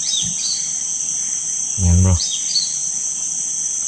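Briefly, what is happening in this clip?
Steady, high-pitched insect chorus from the riverside forest.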